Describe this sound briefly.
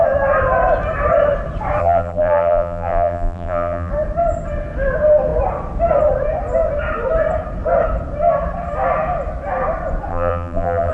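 A pack of hunting beagles baying steadily with many overlapping voices, the sound of the hounds running a rabbit's trail.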